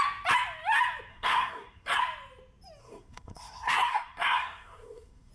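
German Shepherd puppy giving short, high barks: five in quick succession, then after a pause two more, each with a falling pitch at its tail, like a puppy talking back.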